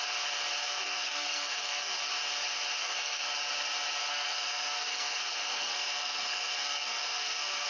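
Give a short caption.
Milling machine running steadily as an end mill cuts a small brass part and the sacrificial block beside it: an even hiss with several held tones that does not change throughout.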